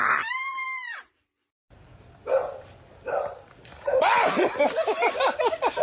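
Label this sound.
dog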